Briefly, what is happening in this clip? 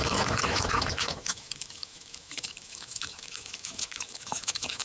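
A corgi chewing and crunching food close to the microphone, with many sharp irregular crunches.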